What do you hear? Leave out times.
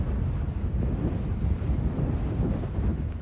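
Wind buffeting an outdoor microphone.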